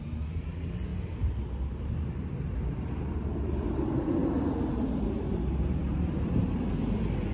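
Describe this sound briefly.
Small garbage compactor trucks driving past on the road.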